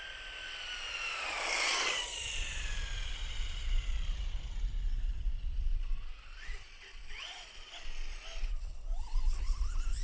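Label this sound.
RC car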